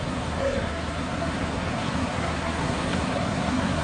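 Renault Clio 0.9 TCe three-cylinder turbo petrol engine idling, heard inside the cabin as a steady low hum. A brief faint tone sounds about half a second in.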